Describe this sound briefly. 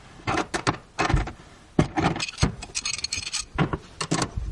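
Metal tools clinking and scraping in a bathtub drain: a screwdriver-like rod held in the drain flange's crossbars and turned with an adjustable wrench, tightening the drain flange into the drain shoe. Irregular clicks and knocks.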